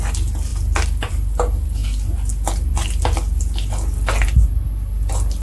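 A spoon stirring flour into a wet dough mixture in a glass bowl: soft squelching with irregular light clicks and scrapes of the spoon against the glass.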